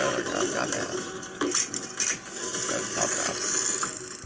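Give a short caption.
Mechanical clattering and rattling of a pulley-and-string contraption.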